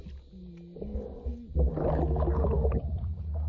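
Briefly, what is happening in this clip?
A boat's motor humming, heard underwater beside the hull.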